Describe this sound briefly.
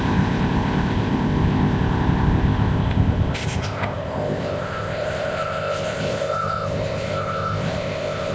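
Diesel engine of a John Deere rubber-tracked dozer running steadily under load as it pushes sand with its blade.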